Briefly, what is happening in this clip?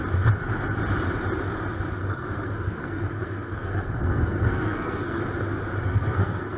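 Airflow rushing and buffeting over the camera microphone of a paraglider flying in strong wind, a steady, wavering rumble and hiss.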